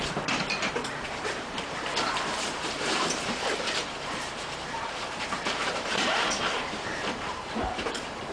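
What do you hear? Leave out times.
Handling noise as an AutoPulse chest-compression band is fitted and fastened around a CPR manikin.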